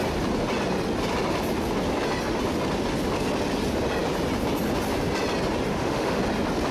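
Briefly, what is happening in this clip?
Pacific National grain train's diesel locomotives approaching, growing louder.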